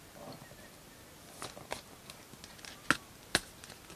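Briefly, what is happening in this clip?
A trading card being handled and slipped into a rigid clear plastic toploader: soft rustling with a handful of sharp plastic clicks and taps.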